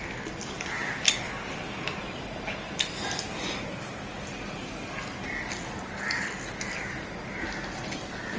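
Close-miked eating sounds: a person chewing rice and curry with wet lip-smacking, while fingers mix rice on a steel plate. A few sharp clicks stand out, the loudest about a second in.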